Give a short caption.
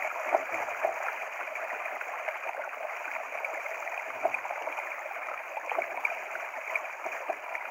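Water rushing steadily along the hull of a Laser dinghy under sail, muffled.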